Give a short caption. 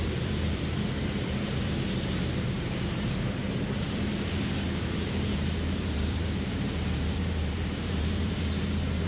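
Paint spray gun hissing with compressed air as clear coat is sprayed, over the steady hum of the spray booth's fans.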